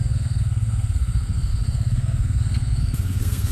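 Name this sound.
engine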